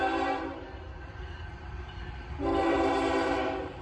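Union Pacific diesel locomotive's air horn sounding as the train approaches: one blast ends about half a second in, and after a pause of about two seconds a second blast lasts just over a second. The low rumble of the train runs underneath.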